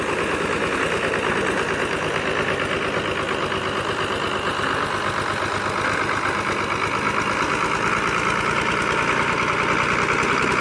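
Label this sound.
tractor engine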